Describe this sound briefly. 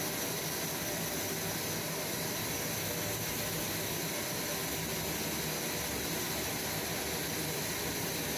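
Horizontal sawmill band saw running and cutting lengthwise through a large squared log: a steady, loud mechanical whine and hiss.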